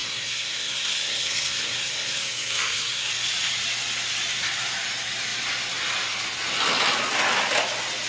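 Steady hissing noise over a faint low hum, with brief louder swells about two and a half seconds in and again around six and a half seconds in.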